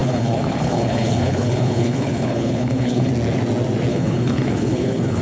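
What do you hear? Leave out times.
Several stand-up racing jet skis running together, their engines revving up and down in overlapping pitches as they accelerate away from the beach at a race start.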